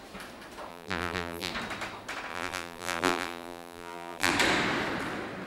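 A large sliding shelving unit rolled along its track: rattling and rolling from about a second in, a knock near three seconds, then a sudden loud bang at about four and a half seconds that dies away.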